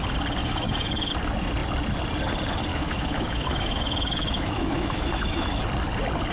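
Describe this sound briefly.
Steady rush of a small woodland stream.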